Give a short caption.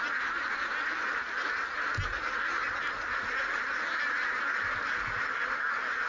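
A large flock of domestic ducks quacking all together in a dense, continuous chatter. A few brief low thumps come through under it.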